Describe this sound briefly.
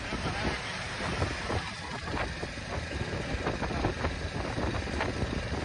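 Wind buffeting the microphone: a steady low rumble broken by many short gusty knocks.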